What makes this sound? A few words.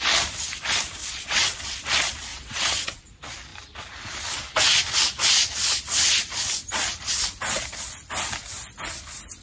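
scrub brush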